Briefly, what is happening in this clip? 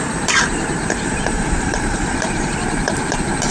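Scattered sharp clicks and taps at irregular intervals, about a dozen, over a steady outdoor background hiss.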